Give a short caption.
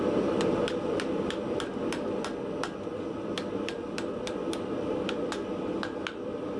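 A forge running steadily, with many irregular sharp ticks and crackles of borax flux on the red-hot steel-cable billet.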